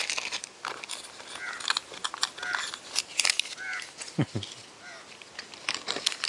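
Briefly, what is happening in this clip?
Plastic and foil sachets crinkling and rustling as they are handled and packed back into a ration-pack bag, with a few short bird chirps here and there.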